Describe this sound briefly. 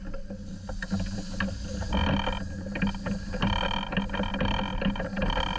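Miniature 7¼ in gauge steam locomotive pulling away and running along the track.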